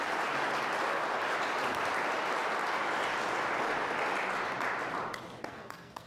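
Audience applauding, a dense steady clapping that dies away about five seconds in, ending with a few separate last claps.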